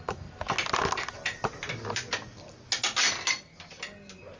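Light clicks and taps of a spacer being handled and fitted into the bottom rail of an aluminum deck railing between the balusters, with a denser clatter about three seconds in.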